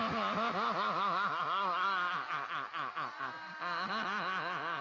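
A man laughing into a microphone: a long, unbroken run of 'ha-ha' pulses, about three a second.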